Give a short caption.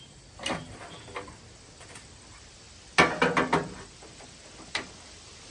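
Metal clatter from a red portable gas grill and a stainless steel pot.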